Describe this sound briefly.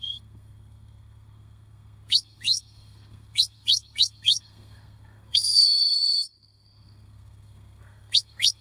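Sheepdog handler's whistle commands to a working border collie: a string of short, sharp whistle blasts that rise or fall in pitch.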